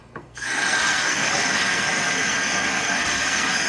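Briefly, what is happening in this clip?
Scattered knocks and clatter of plastic parts being handled.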